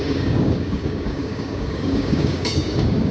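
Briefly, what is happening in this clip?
Indian Railways passenger coaches rolling past at close range: a steady rumble with the wheels clacking rhythmically over the rail joints.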